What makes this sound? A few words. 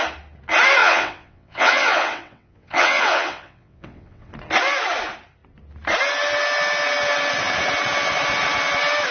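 chainsaw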